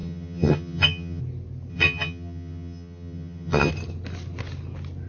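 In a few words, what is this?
glass bottle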